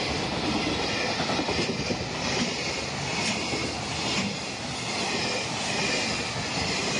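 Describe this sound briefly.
JR Freight EF210 electric locomotive and its container wagons passing close by.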